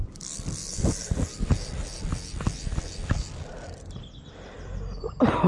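Fly reel's click ratchet buzzing in a fast, even rattle for about three and a half seconds as line is worked, with knocks from the rod and reel being handled. A brief loud cry comes about 5.5 s in.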